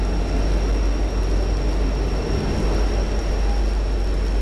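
Steady, loud rumbling hiss of a heavy downpour under a highway overpass.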